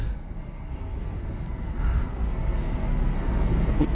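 A steady low rumble with no clear pitch, fairly even in loudness throughout.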